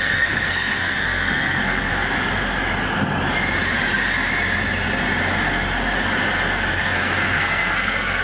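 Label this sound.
train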